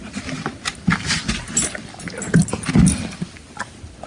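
Alaskan malamute making a few short, low vocal sounds, the two loudest close together near the end, among light scuffs and clicks.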